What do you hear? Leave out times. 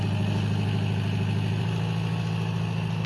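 Small Komatsu crawler bulldozer's diesel engine running steadily while it pushes soil with its blade, getting louder as the machine comes closer.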